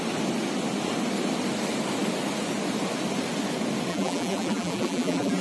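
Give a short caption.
Steady rushing of a river in full flood: fast, turbulent brown floodwater churning in standing waves.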